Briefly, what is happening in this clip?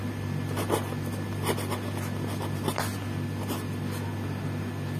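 Cello Butterflow ballpoint pen writing cursive on a ruled notebook page: faint scratching pen strokes, with a few sharp clicks over a steady low hum.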